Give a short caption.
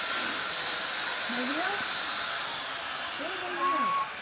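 Steady hiss of wind on the microphone, with several faint, short rising-and-falling whines.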